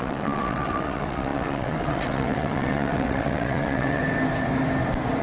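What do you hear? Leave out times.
Large mining haul truck running as it lowers its empty dump body and drives off, over steady heavy-plant noise.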